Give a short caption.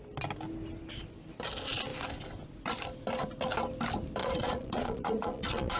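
Wet concrete mix being scraped and pushed out of a tipped plastic wheelbarrow into a post hole with a hand tool.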